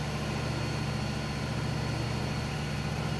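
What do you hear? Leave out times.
Woodshop machine motor running steadily with a constant low hum.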